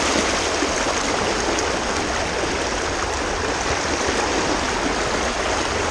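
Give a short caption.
Steady rush of a fast, shallow river current running over riffles and around wading legs.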